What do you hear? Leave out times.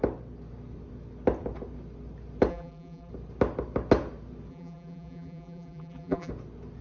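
Knife tip tapping against the countertop as it cuts letters into rolled-out dough.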